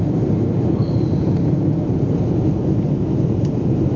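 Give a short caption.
Steady cabin noise inside a Boeing 777-200ER in descent: a constant low rush of airflow and engine noise.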